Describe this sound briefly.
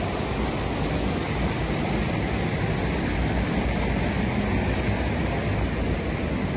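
Rushing water of a rocky stream, a steady even hiss.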